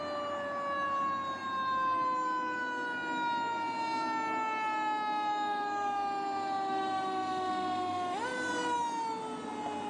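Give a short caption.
Fire engine siren wailing.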